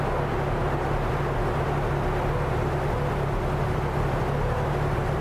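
CB radio receiver carrying an open, keyed-up transmission with nobody talking: a steady hiss with a constant low droning hum underneath.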